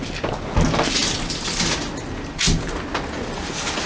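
Footsteps scuffing and crunching over a debris-covered floor, with a dull thud just under a second in and one sharp crunch a little over two and a half seconds in.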